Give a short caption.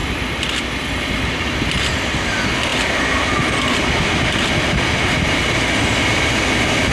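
A loaded freight train's wagons rolling past, their wheels clacking over the rail joints.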